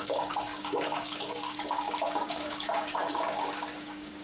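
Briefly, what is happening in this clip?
A man urinating into a toilet bowl.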